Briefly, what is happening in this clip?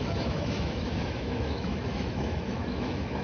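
Sealdah–Bikaner Duronto Express passenger coaches running through the station without stopping.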